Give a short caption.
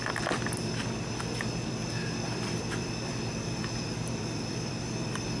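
Steady night-time background: a low even hum under a high, steady insect chorus, typical of crickets.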